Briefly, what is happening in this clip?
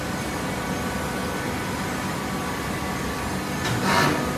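Automatic horizontal waste paper baler running: a steady hydraulic machinery hum with a few sharp metallic clanks.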